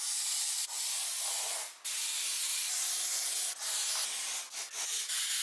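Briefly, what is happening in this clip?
Aerosol spray paint can hissing as black paint is sprayed onto a sneaker.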